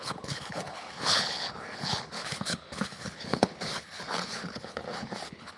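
Styrofoam packing being handled inside a cardboard TV box: irregular rubbing and scraping of foam against cardboard, with short light knocks and a few louder rustles.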